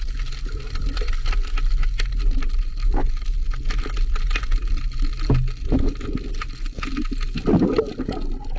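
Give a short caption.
Shallow sea water sloshing and splashing around a wading crab hunter, over a steady low hum.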